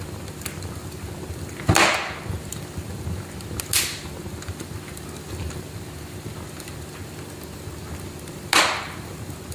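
Logs burning in a fireplace: a faint, steady low crackle with small ticks, broken by three loud, sharp pops of burning wood, about two seconds in, two seconds after that, and near the end.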